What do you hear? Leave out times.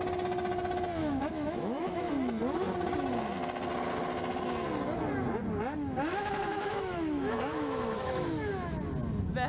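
A group of motorcycles revving at a standstill.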